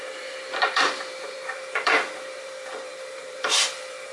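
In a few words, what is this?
drum pedal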